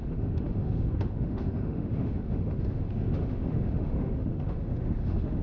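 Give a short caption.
Wind rushing over the microphone and the steady low rumble of an alpine coaster sledge running fast along its steel tube rails.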